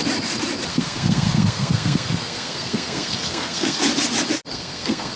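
A large knife sawing through the thick rind and flesh of a pumpkin in a run of short strokes, about a second in and again briefly later on.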